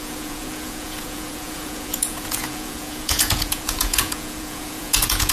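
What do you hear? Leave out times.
Typing on a computer keyboard: short bursts of keystrokes with pauses between them, over a steady low hum.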